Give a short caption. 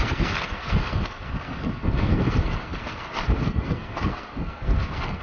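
Strong gusty wind buffeting the microphone, rising and falling in gusts, with a thin plastic rain poncho flapping and crackling in it.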